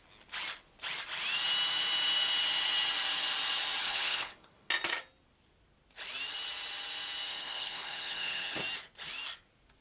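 Electric drill with a cobalt bit boring a small hole through the stainless steel case of an outboard lower-unit oil seal. Two brief blips come first, then two steady runs of a few seconds each, each rising in pitch as the drill spins up. A sharp click falls between the runs, and a short final blip comes near the end.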